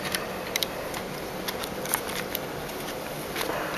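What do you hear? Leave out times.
Scattered light clicks and taps from a solid-state drive in its plastic-and-rubber caddy being handled and slid into a laptop's plastic drive bay.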